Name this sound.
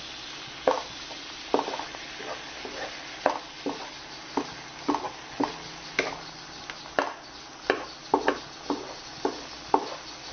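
stirring pan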